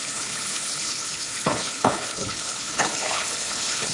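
Diced vegetables sizzling in hot oil in a stainless steel pot as a metal ladle stirs them, with a few sharp knocks against the pot about one and a half and two and a half seconds in.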